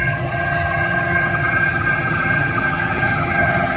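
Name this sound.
crossing bell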